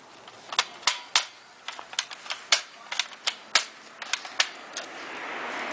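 A toy rifle firing or clicking: about a dozen short, sharp clicks at an uneven pace, a few tenths of a second to half a second apart. A steady hiss builds near the end.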